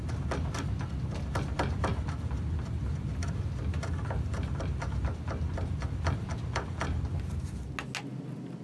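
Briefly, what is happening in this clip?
Hand chisel paring wood inside the bored hole of a wooden mallet head: faint scraping and small clicks over a steady low hum.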